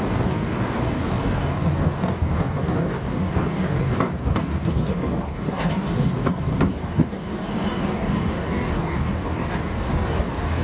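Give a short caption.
Trams rolling through a busy street intersection.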